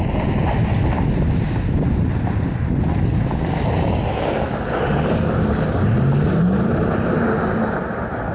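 Wind buffeting the microphone, with a four-wheel-drive pickup truck's engine rising in pitch as the truck drives past close by about two-thirds of the way in.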